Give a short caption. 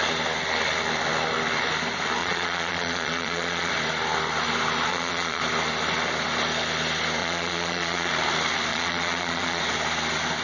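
UH-60 Black Hawk helicopter hovering low over water with a fire bucket slung beneath: the main rotor and twin turboshaft engines make a steady low hum with several tones under a rushing downwash noise.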